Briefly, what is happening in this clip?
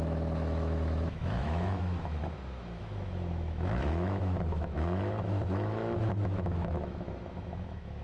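BMW X2 M35i's turbocharged 2.0-litre four-cylinder engine heard at the exhaust tip: it holds steady revs.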